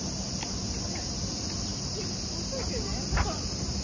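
Steady high-pitched drone of an insect chorus, with faint distant voices.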